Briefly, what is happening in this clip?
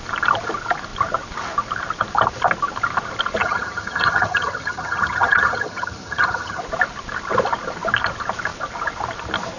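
Double-bladed kayak paddle dipping into and pulling through the water, with irregular splashes and drips from the blades.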